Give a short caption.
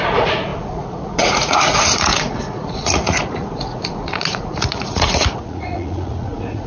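Hair-dye kit's cardboard box being opened and its plastic packaging handled.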